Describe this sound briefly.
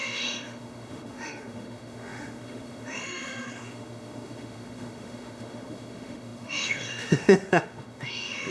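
Domestic cat meowing over and over, about a dozen separate meows that rise and fall in pitch, over a steady low hum.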